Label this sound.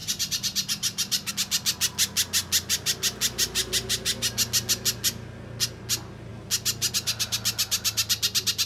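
spiderhunter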